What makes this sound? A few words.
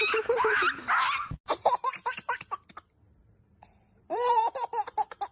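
baby laughter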